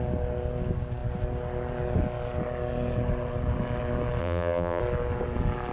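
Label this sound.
propeller plane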